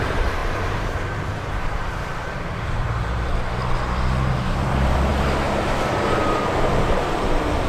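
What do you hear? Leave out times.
Tractor with a front snow plough blade clearing a snowy road.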